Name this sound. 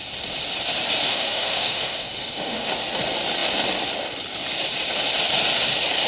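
skis on snow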